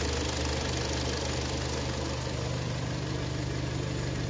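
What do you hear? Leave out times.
2012 Kia Sportage's four-cylinder petrol engine idling steadily, heard close from the open engine bay; the seller states the engine works properly.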